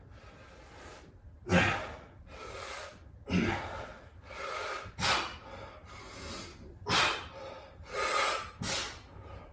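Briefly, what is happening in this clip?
A person breathing hard from exercise exertion.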